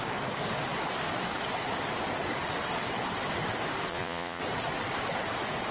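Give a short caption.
A stream running steadily, with water rushing in an even, unbroken wash.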